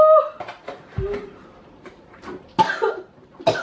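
A person cries out with a short rising wail, then coughs several times in pain, the mouth burning from an extremely hot chili-pepper chip.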